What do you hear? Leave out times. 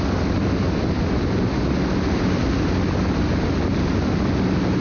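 Single-engine high-wing light aircraft in steady cruise, heard from outside the cabin: constant engine-and-propeller drone with a low steady hum, under a heavy rush of airflow over the microphone.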